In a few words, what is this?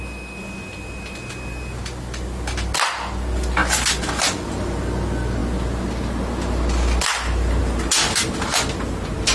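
airsoft rifle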